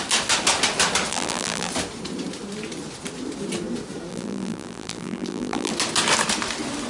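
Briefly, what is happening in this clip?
Domestic fancy pigeons, pouters among them, cooing over and over in low, wavering calls.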